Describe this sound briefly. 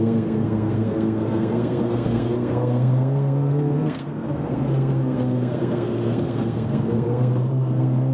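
Nissan Micra rally car's four-cylinder engine heard from inside the cabin, driven hard: the revs climb and drop again and again through gear changes and corners.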